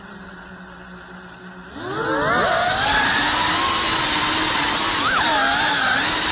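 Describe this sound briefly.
A 3.5-inch FPV quadcopter's brushless motors: a steady hum at low speed.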